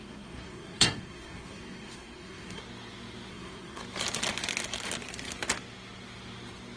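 A single sharp click about a second in, then about a second and a half of plastic bag crinkling as the bag is grabbed and handled, over a faint steady low hum.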